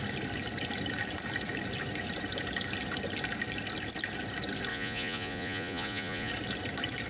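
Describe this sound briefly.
Aquarium filter outflow splashing and bubbling steadily into the tank water, with a constant patter of small popping bubbles.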